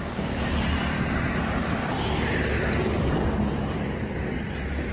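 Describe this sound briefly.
Highway traffic.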